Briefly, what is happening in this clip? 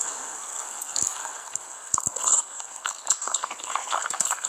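Close-miked eating sounds: wet slurping and chewing of cheesy noodles in a thick cream sauce, full of small sticky mouth clicks.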